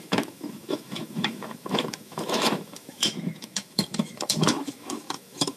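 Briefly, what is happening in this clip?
Steel pliers clicking and clinking against the steel trigger and frame of a Bridger T3 dog-proof raccoon trap as the trigger is gripped and bent slightly. Irregular short metallic knocks at uneven intervals.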